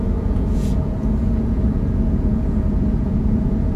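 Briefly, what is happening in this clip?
Steady low drone of a ship's engines and machinery, a rumble with a constant hum at a couple of fixed pitches.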